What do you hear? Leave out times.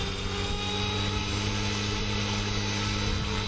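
Compass Atom 500 electric RC helicopter spooling up.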